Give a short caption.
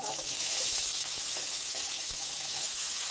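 Onion, garlic and sliced carrots sizzling in hot oil in a wok, stirred with a metal spatula that clicks and scrapes against the pan.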